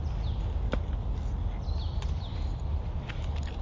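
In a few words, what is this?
kindling splitting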